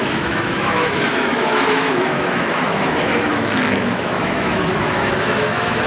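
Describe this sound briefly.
A pack of late model stock car V8 engines running laps around an oval, a dense overlapping engine roar.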